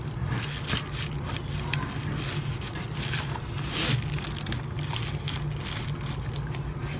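A thin plastic grocery bag rustling and crinkling as a cardboard carton inside it is handled, with irregular scrapes and clicks over a steady low hum.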